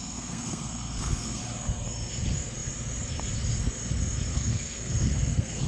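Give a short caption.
Crickets chirping steadily in a high, continuous trill.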